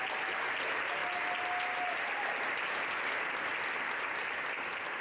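An audience breaks into loud, steady applause.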